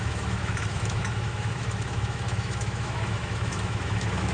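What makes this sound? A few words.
golf cart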